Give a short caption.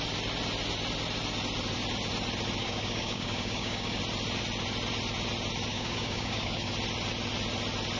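Band sawmill running with a steady, even hum and hiss while its blade spins free, not yet cutting into the log.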